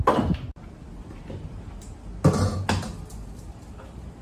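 Kitchenware being handled on a stove: a plate and an iron wok knocking, with two short sharp knocks about two and a half seconds in.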